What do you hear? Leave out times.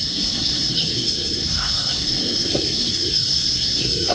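Baby chicks cheeping: a constant stream of short, high, falling peeps.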